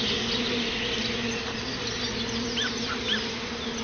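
Bashkir honeybees buzzing around a log hive in a tree: a steady hum.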